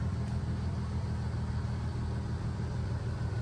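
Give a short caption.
Toyota 1JZ-GTE twin-turbo straight-six engine idling steadily, a low, even rumble.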